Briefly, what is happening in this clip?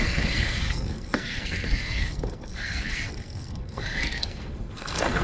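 Wind buffeting the microphone and small waves slapping against a plastic kayak hull.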